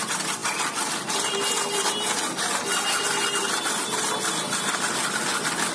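Small electric hand mixer running steadily, its metal beaters whirring through sugar and butter in a glass bowl as the sugar is creamed in.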